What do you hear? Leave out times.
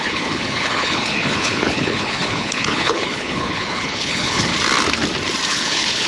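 Cube Stereo Hybrid 160 SL e-mountain bike descending a dirt forest trail: a continuous rumble and rattle of knobby tyres over soil, roots and leaves, with scattered sharp clicks and knocks from the bike.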